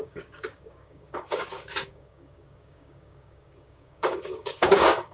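Dishes and utensils being handled on a kitchen countertop: three short bouts of knocks and clatter, the loudest about four and a half seconds in.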